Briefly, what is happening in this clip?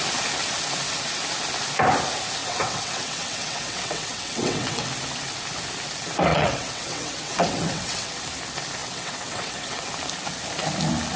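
Chicken pieces, potatoes and carrots sizzling as they fry in a pan.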